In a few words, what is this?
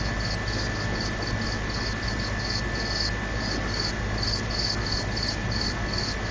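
cricket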